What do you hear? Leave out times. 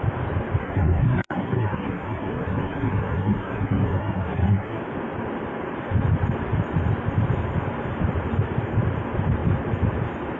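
Steady background hiss with irregular low rumbling.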